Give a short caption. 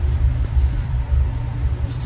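Scratchy, rasping rustles and clicks of close hand work on an epoxy flake floor over a low steady hum.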